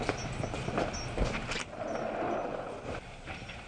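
Footsteps on a hard floor, a handful of steps about two or three a second in the first two seconds, fainter after.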